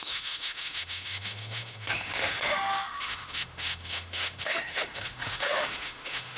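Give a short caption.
Stiff-bristled brush scrubbing rusty steel parts in a liquid bath in a stainless steel bowl: rapid, scratchy back-and-forth strokes, with now and then a sharper clink of metal.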